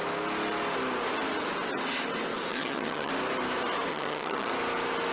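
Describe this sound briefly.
Honda GCV160 single-cylinder overhead-cam engine on a push mower running steadily, its speed rising and falling several times as the governor holds it in check. The governor has just been readjusted to cure overrevving.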